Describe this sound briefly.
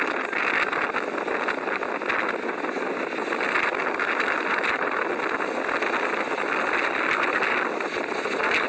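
Steady rush of wind and vehicle noise from riding along a road, with no distinct engine note.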